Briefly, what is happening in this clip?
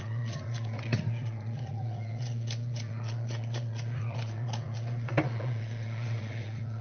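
A knife scraping scales off a mojarra on a plastic cutting board.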